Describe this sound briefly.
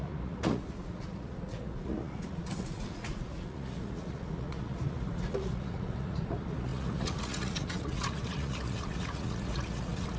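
Commercial kitchen working noise: a steady low hum.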